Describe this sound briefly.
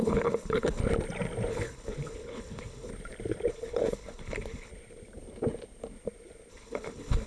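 Muffled knocks and bumps with water sloshing, picked up inside an action camera's waterproof housing as it is moved around underwater. A faint steady hum runs underneath.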